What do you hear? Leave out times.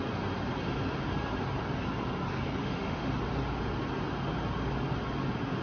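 LA Metro light rail train at an underground station: a steady low hum over constant rumbling noise.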